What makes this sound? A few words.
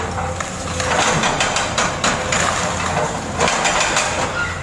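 excavator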